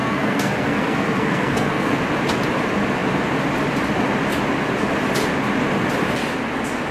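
Steady noise of commercial kitchen ventilation, the exhaust hoods and air handling running, with a few scattered light clicks.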